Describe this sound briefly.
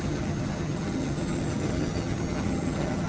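Cabin sound of a Boeing 737-800's CFM56 jet engines on final approach: a steady roar with a high fan whine that glides in pitch a few times as thrust is changed.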